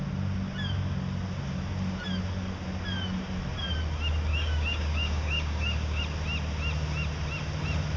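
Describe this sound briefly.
Heavy surf breaking on rocks, a steady rushing wash.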